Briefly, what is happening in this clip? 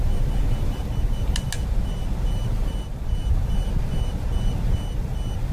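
EL wire battery-pack inverter whining faintly at a high pitch.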